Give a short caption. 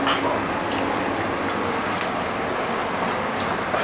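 Two dogs, one a Labrador retriever, playing and scuffling together.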